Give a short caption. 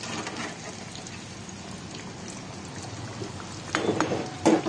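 Mini samosas deep-frying in hot oil in a metal pan, a steady sizzle with crackles as a spatula turns them.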